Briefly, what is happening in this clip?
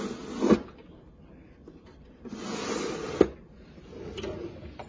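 Wooden tool-chest drawer and its inner drill-bit tray being slid along wooden runners, three slides each ending in a sharp knock as it stops; the last is fainter.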